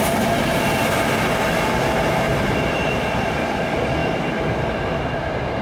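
An NS Traxx electric locomotive and its passenger coaches rolling away over the rails. The running noise carries a steady high whine and fades gradually as the train recedes.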